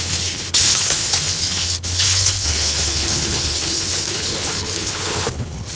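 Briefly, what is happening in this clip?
Food sizzling on a flat-top griddle, with scattered sharp clinks of metal utensils.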